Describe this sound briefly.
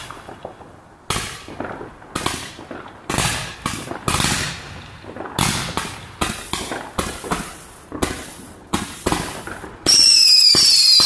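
A sparkler fizzing with a steady hiss.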